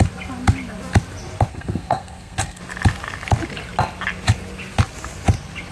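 Blade chopping on a wooden cutting board in a steady rhythm, about two sharp strokes a second.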